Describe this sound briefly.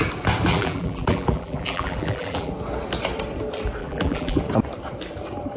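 People eating biryani by hand.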